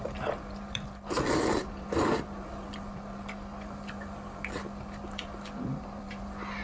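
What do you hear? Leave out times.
Spicy noodles being slurped hard off chopsticks.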